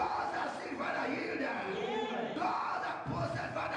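A man's voice shouting fervent prayer into a microphone, in loud, unbroken phrases without clear words.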